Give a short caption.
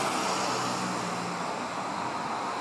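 Road traffic passing on a city street.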